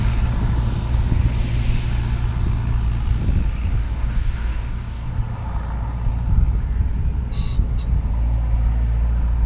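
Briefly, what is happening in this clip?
1992 Bateman Hi-Lo 2001 self-propelled sprayer-spreader's diesel engine running steadily as it drives across a field, with the hiss of its spinning-disc spreader throwing fertiliser granules.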